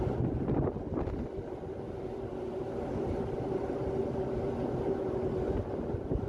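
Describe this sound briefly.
Steady drone of a ship's engine and deck machinery, with wind blowing on the microphone.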